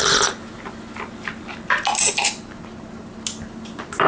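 A person slurping espresso from a cup: one slurp at the start and a second, shorter one about two seconds in, then a brief hummed 'mm' near the end.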